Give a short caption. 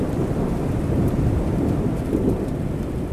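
Thunderstorm: steady heavy rain with rolling thunder.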